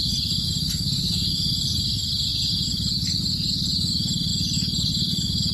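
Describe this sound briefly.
A steady insect chorus trills high and pulses in an even rhythm over a low steady rumble. A few short light clicks come through.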